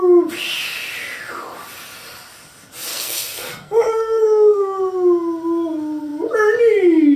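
A person's voice crying in long, falling, wailing howls, with loud breathy gasps between them: a short wail at the start, a longer one about halfway through, and a rising cry near the end.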